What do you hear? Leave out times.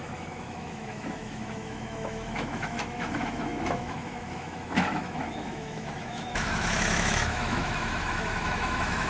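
Diesel engines of a backhoe loader and a farm tractor running.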